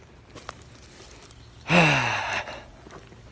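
A man's heavy, breathy sigh about one and a half seconds in, falling in pitch over about half a second, the sound of someone worn out by the heat.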